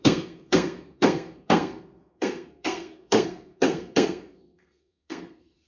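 Repeated sharp striking blows, like hammering, at a steady pace of about two a second, each ringing briefly; after a short pause one last blow lands about five seconds in.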